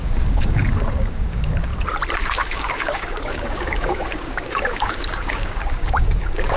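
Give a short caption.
Water splashing and lapping against a moving boat's hull in small irregular crackles, over a steady low rumble of wind and water on the microphone.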